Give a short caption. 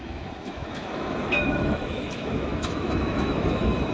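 Lignes d'Azur tram running along the track, its rumble growing louder as it draws near.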